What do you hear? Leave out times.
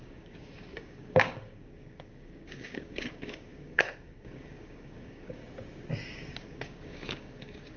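Plastic powder tub and shaker bottle being handled.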